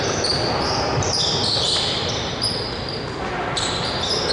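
Basketball game on a hardwood court: sneakers squeaking in many short, high-pitched chirps, with a ball bouncing.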